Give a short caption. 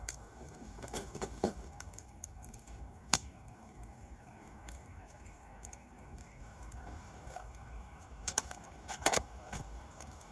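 Campfire crackling with scattered sharp pops, along with light metal clinks of cookware as the skillet and the aluminium mess tin are handled.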